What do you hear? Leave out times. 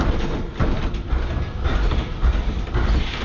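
Tram running under way, heard from inside the cab: a steady low rumble.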